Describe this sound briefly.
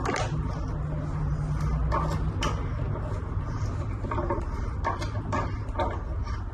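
Hand tap turned with a T-handle tap wrench, cutting threads into a drilled hole in metal: a string of small, irregular metallic clicks and ticks.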